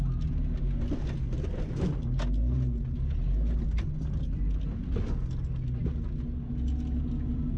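Jeep Cherokee XJ engine running steadily at low revs while crawling over rocks, heard from inside the cabin, with scattered short knocks and clicks over a heavy low rumble.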